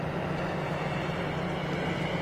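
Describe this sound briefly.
Diesel locomotive idling with a steady low drone.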